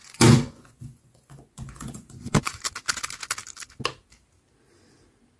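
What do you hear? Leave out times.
A 3x3 speedcube being turned one-handed: quick runs of dry plastic clicking and rattling from the cube's layers, broken by a few sharp knocks.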